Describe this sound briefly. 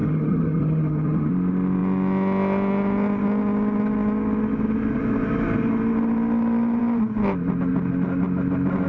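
Mk1 Toyota MR2 race car's engine heard from inside the cabin, pulling at full throttle.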